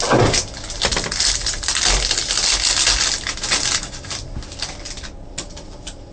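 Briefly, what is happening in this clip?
Foil trading-card pack pulled from its cardboard box and torn open by hand.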